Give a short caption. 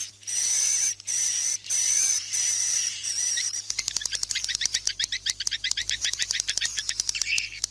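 Edible-nest swiftlets calling: dense, repeated high chirps and twitters.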